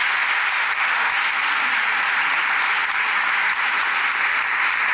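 Audience applauding, a dense steady clapping that holds at one level throughout.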